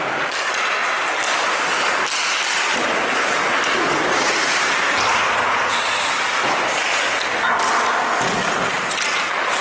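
Echoing ice-rink noise during hockey practice: a steady, loud wash of sound with scattered sharp knocks from hockey sticks and pucks, and indistinct voices.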